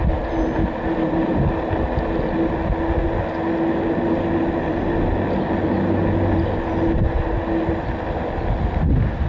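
Wind rushing over the microphone while riding a bicycle, with steady road noise, gusty low thumps, and a steady hum that stops about eight seconds in.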